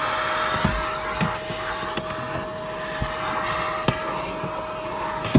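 Eureka Mighty Mite vacuum cleaner running steadily with a constant motor whine over a hiss of airflow. A few sharp knocks come through it, the loudest near the end.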